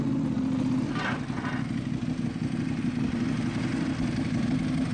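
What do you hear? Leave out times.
Sport motorcycle engines idling steadily.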